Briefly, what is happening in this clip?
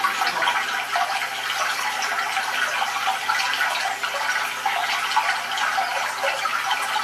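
Steady rushing sound of running water played through a TV speaker, with a faint held drone under it.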